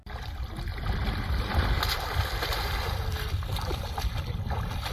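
Water splashing and lapping, with wind rumbling on the microphone.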